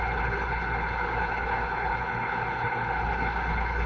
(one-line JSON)
{"title": "East Austin, Austin, TX, USA - Contact AC Drone", "date": "2015-07-19 16:30:00", "description": "Homa made contact mic, a window unit and a Marantz PM661", "latitude": "30.28", "longitude": "-97.72", "altitude": "188", "timezone": "America/Chicago"}